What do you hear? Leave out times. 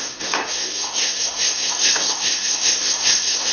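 Steel ladle stirring fenugreek seeds as they dry-roast in a stainless-steel kadai: a steady scratchy rattle of seeds scraped across the metal, starting a moment in.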